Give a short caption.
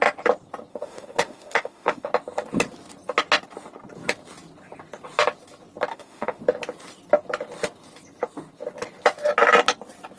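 Pliers pulling old metal staples out of a wooden canvas stretcher frame: a string of irregular sharp clicks, small metallic ticks and short scrapes as staples are gripped and pried out of the wood.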